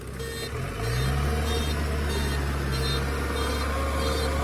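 JCB 3DX backhoe loader's diesel engine revving up about half a second in, then running steady and loud. A high beep repeats about twice a second over it.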